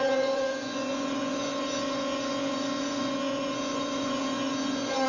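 CNC router spindle running with a wide surfacing cutter, planing the top of an oak plank flat. It makes a steady high whine over the hiss of the cut, and the tone shifts slightly near the end.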